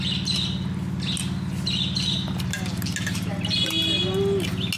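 Metal spoons clicking and scraping on plates, with birds chirping in the first half, a short voice about four seconds in, and a steady low hum underneath.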